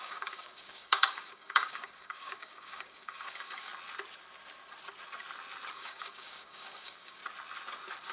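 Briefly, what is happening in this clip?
Undercover Mouse motorized cat toy running: a steady whirr from its motor hub.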